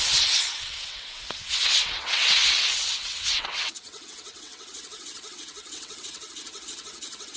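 A rushing hiss that swells and fades several times, which stops abruptly about halfway in. Then comes a quieter, fast, regular ticking whir of small hobby servos moving a dual-axis thrust-vector-control motor gimbal.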